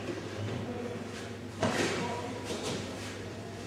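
Rustling of cotton training uniforms and scuffs of bare feet shifting on the mat as two people work through an aikido technique, with a sharper scuff a little under two seconds in.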